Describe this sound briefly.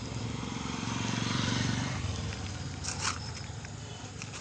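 Fingers picking and tearing open a small cardboard parcel: scrapes and rustles of card and tape.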